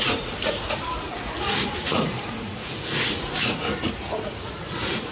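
Small kitchen knife cutting through a vegetable held in the hand: a few faint, crisp cuts at uneven intervals, the sharpest about one and a half seconds in.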